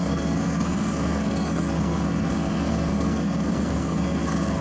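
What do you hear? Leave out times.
Sumitomo HA60C asphalt paver's engine running loud and steady as it moves on its crawler tracks, with a rattle that sounds like a train.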